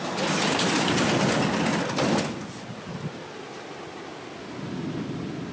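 Overhead garage door being pulled shut by hand, rattling and rumbling along its tracks for about two seconds and ending in a knock. Then a steady, quieter rush of wind.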